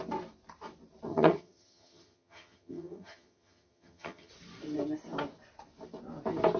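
A long thin wooden rolling pin (oklava) rolling and knocking on a wooden board as a sheet of baklava dough is wrapped around it and rolled out. It comes in irregular bouts of thuds and rubbing, with one sharp knock about a second in.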